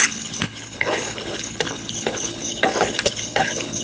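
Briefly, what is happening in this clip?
Crickets chirping steadily in an even, repeating pulse, with scattered sharp clicks and knocks over it.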